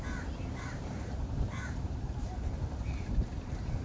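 A bird calling in short harsh notes, three in quick succession in the first two seconds and a fainter one later, over a steady low rumble.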